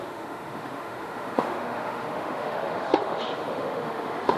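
Tennis ball struck with rackets in a hitting session: three sharp strikes about a second and a half apart, over a low steady hum.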